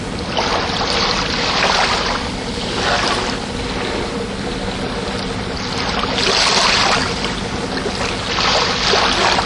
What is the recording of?
Soundscapes > Nature
Panormos Bay early morning atmosphere, boats, seashore
Early morning field-recording in Panormos Bay, Tinos, Greece. Fishermen can be heard starting their motors as they're setting out to sea to collect the nets they cast the night before. Some birds and the occasional rooster can be heard as well. This 16-bit recording was captured using an Olympus LS-11 linear PCM recorder.
Bay, beach, boats, fishermen, lapping, Mediterranean, motors, Panormos, roosters, sea, shore, surf, water, waves